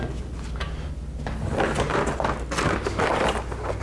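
Irregular rustling and scraping of fabric and tape being handled on a work table, a cluster of short noisy scrapes starting about halfway in.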